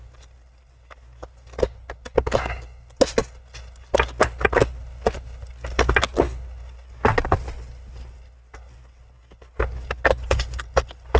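Irregular plastic clicks, taps and knocks as a laptop's plastic hinge cover strip is handled and pushed against the hinge area while being fitted. They come in small clusters, with the single loudest knock about seven seconds in.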